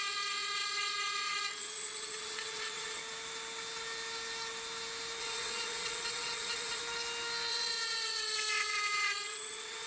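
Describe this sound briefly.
Dremel rotary tool with a carbide bit running with a steady high-pitched whine while it cuts a notch into the plastic earmuff cup of a hard hat.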